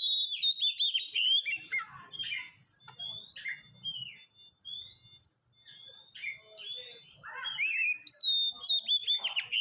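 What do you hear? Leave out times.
Caged Oriental magpie-robins (kacer) singing back and forth.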